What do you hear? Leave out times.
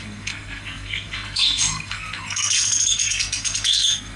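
Pet budgerigars chirping and warbling in a cage.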